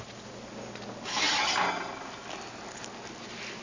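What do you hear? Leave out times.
Oven door opened and a hot pan of baked meatloaf taken out.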